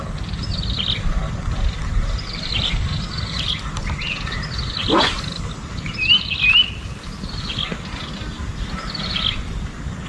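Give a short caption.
Birds calling.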